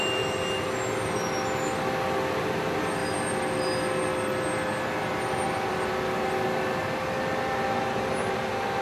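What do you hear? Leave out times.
Freightliner M2 106 sweeper truck with its Johnston RS655 sweeper running as it drives slowly past, a steady mechanical hum with several held tones.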